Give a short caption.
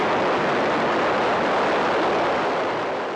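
Steady rushing air noise of an aircraft in flight.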